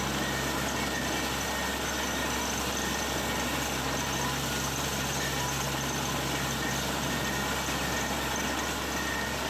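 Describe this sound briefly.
Borewell drilling rig's engine and compressor running steadily, with a constant rush of compressed air blasting water out of the bore: a heavy water flow from a deep agricultural borewell.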